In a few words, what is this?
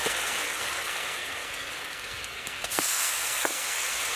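sizzling wok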